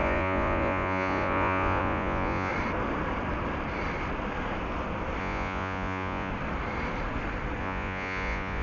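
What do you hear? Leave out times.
Steady rush of wind and road noise from riding a bicycle beside city traffic.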